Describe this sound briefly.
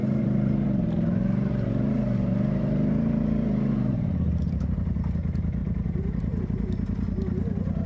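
Polaris RZR side-by-side engine running at crawling pace over rock ledges, with a steady low drone.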